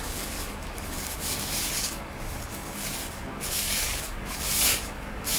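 Rustling of the white protective wrapping as it is pulled and slid off a telescope tube, in several bursts, the loudest about four and a half seconds in.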